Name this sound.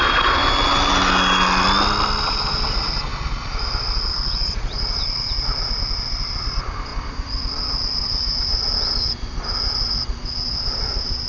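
model airplane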